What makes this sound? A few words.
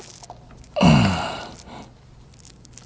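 sigh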